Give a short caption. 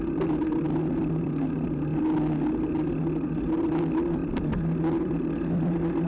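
Ride noise from a camera mounted by the front wheel of a mountain bike: a steady hum from a knobby Kenda tyre rolling on asphalt.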